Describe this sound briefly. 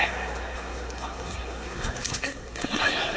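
Kickboxing ring ambience.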